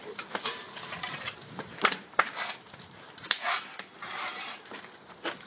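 Irregular scraping and clinking of tools against the steel angle-iron pouring chute and mold during a molten lead keel pour, with several sharp knocks about two to three and a half seconds in and a brief hiss about four and a half seconds in.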